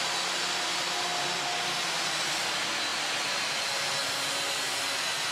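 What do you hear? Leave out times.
A loud, steady rushing hiss with a thin high whine running through it, unchanging throughout.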